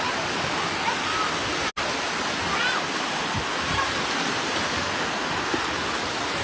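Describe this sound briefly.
Steady rush of water in a wave pool, with faint shouts of swimmers in the distance.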